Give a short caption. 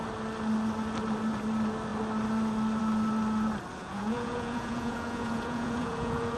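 Water-cooled 3660 brushless inrunner motor driving the KMB Jet 28 jet pump of a radio-controlled jet ski, whining steadily under throttle.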